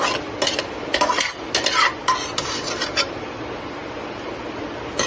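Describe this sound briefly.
Steel serving spoon scraping and clinking against a stainless-steel pressure-cooker pot and a small steel karahi dish as potato curry is ladled across. The knocks and scrapes come in two bunches.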